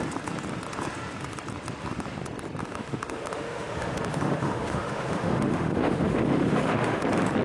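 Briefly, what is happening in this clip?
City street ambience: a steady hum of traffic.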